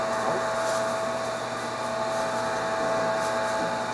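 Steady machine hum with a constant tone, and faint knife strokes as raw pork is sliced on a wooden cutting board.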